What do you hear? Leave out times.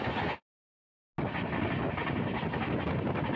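Jan Shatabdi Express train running on the Konkan Railway: a steady rumble and rattle of wheels on the rails.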